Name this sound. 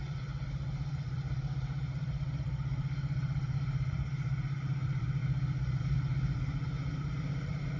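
diesel locomotive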